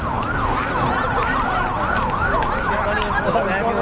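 A siren sounding in fast rising-and-falling sweeps, about four a second, over street crowd noise, with occasional sharp clacks from hockey sticks striking the pavement.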